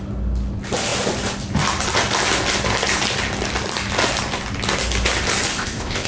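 A plastic bag crinkling and rustling as it is handled and opened, starting about half a second in.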